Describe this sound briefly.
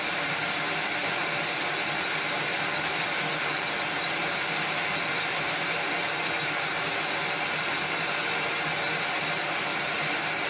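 Metal lathe running with its chuck spinning a steel bar: a steady mechanical drone with a constant whine of several tones from the drive and gears.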